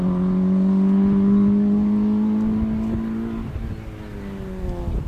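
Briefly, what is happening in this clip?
Rally car engine pulling hard through the gears.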